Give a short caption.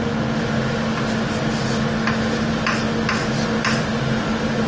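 Chalk writing on a chalkboard: short, irregular taps and scratches of the chalk as numbers are written out, over a steady low hum.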